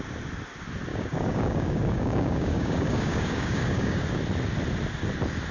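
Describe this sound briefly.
Surf of a slightly rough sea breaking and washing up a sandy beach, mixed with wind buffeting the microphone.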